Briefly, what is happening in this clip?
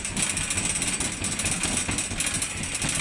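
Shopping cart rattling as it is pushed along a tiled floor: the wheels and wire basket give a steady clatter of rapid clicks.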